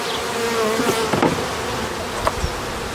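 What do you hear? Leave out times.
Honey bees buzzing steadily around open hives. A few sharp knocks from wooden hive boxes and covers being set in place cut through it.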